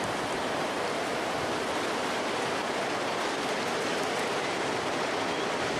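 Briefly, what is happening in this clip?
Strong windstorm wind rushing through the branches of bare trees.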